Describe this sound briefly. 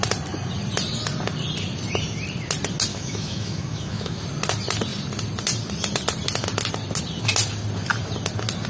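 Small wood fire under a flat cooking stone, crackling with irregular sharp clicks and snaps, mixed with taps as an egg is knocked with a knife and cracked open over the stone.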